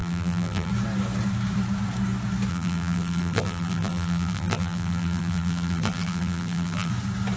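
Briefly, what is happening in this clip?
Food sizzling on a hot teppanyaki griddle, with irregular sharp clicks of metal spatula and knife striking the plate, over a steady low hum.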